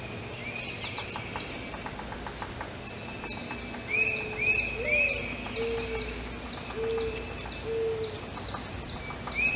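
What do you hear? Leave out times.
Wild birds calling outdoors.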